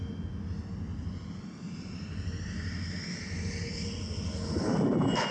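Electric RC model plane's G46 brushless motor and 13x8 propeller whining as the plane comes in on a low pass, rising in pitch and growing louder. A loud rumble of wind buffeting the microphone breaks in about four and a half seconds in.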